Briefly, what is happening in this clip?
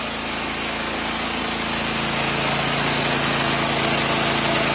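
Petrol engine of a portable band sawmill running steadily while the bandsaw head is pushed through a log.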